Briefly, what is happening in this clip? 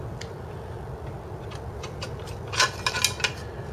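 Light metallic clinks and taps as a metal try square is picked up and set against a corner of the aluminium extrusion frame.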